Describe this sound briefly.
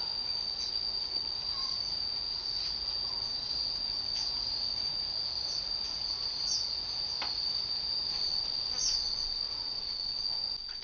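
A steady, high-pitched insect chorus that holds one tone.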